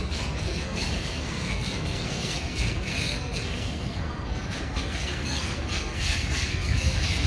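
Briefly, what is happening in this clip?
Many birds calling at once, a dense, continuous high chatter, over a low street rumble.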